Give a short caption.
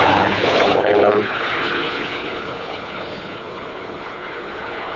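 Rimac Nevera electric hypercar passing at speed on track. A whine rises and falls.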